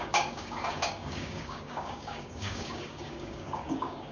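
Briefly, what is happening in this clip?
Dishes and pots being handled at a kitchen counter: intermittent clinks and knocks of crockery and metal.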